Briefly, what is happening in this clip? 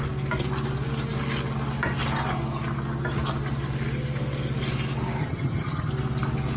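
Wooden spoon stirring rice into a ground-meat sauce in a large metal pot.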